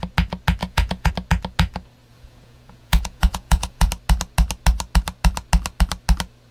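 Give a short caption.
Typing on a Redragon K617 mechanical keyboard with Redragon Red linear switches and SA-profile keycaps.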